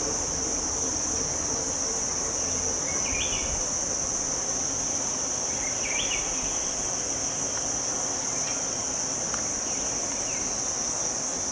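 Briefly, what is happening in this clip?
Forest insects droning in a steady, high-pitched chorus.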